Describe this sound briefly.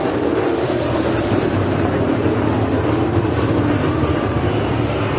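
Engines of several RUSH Pro Mod dirt-track race cars running together as the field comes off the checkered flag.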